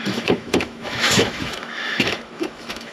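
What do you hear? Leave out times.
Scattered knocks, clicks and scraping as a rooftop solar panel is rocked and pushed by hand, still held fast to the roof by its glued mounting brackets.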